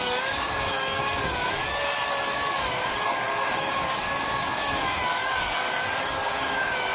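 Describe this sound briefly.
Makita 40V XGT brushless 7-1/4-inch rear-handle circular saw making a long full-depth cut through pressure-treated 4x4 lumber. The blade's whine wavers slightly under load but holds its speed, with very little bogging.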